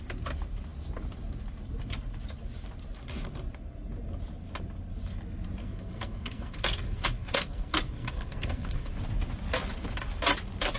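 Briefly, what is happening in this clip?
Frequent jingling and rattling clicks over a steady low rumble, with the rattling thickest in a few stretches.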